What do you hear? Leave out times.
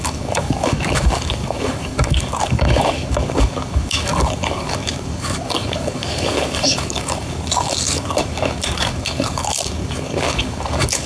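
Close-up eating sounds: crunchy food being bitten and chewed, with irregular sharp crunches and mouth clicks.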